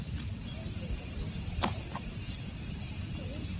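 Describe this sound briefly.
Steady high-pitched chorus of summer insects.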